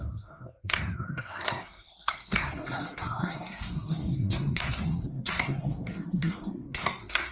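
Sharp clicks of computer input devices at a desk, about nine scattered over several seconds, over a low steady hum that cuts off near the end.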